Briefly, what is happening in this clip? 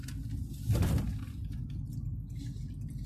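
Steady road and engine rumble inside a moving car's cabin.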